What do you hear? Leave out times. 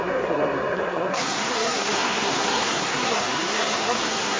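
Steady running noise of an ANCA SBG CNC tool grinder and its robot loading cell.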